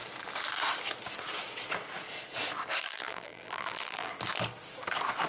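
A cardboard trading-card box and its plastic wrapping handled: irregular crinkling and scraping as the box is unwrapped and slid open, loudest a little past halfway.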